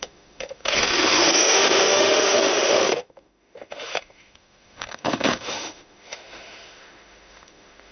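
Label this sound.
drill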